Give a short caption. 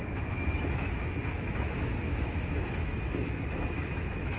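Nankai 8300 series electric train running, heard from the front car.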